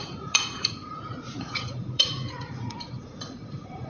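A metal spoon tapping a small glass bowl to knock powdered spices out into a frying pan: about six sharp clinks at uneven intervals, the loudest right at the start and about two seconds in.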